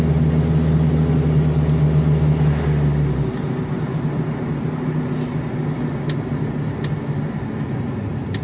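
Car engine and road noise heard from inside the cabin while driving slowly. A steady low engine hum drops away about three seconds in, leaving a quieter rumble, and a few light clicks come near the end.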